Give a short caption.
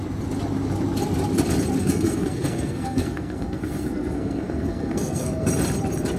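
Tram running on its rails: a steady rumble with scattered clacks from the wheels and a faint wheel squeal.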